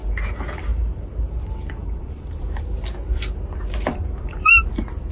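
A pet monkey gives one short, high squeak about three quarters of the way in, over a low steady rumble and a few faint clicks.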